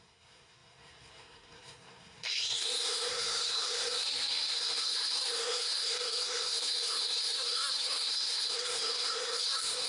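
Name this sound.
angle grinder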